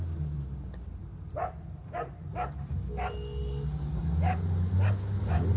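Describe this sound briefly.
A dog barking repeatedly in short, sharp barks, in small groups of two or three, over an off-road vehicle's engine running steadily.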